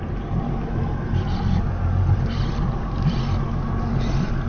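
Yamaha 250 outboard motor idling steadily, with a spinning reel being cranked in short spells as a hooked fish is reeled up.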